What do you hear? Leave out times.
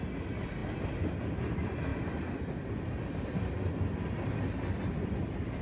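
A freight train's cars (boxcars, gondolas and centerbeam flatcars) rolling past: a steady rumble of steel wheels on rail with clickety-clack over the rail joints.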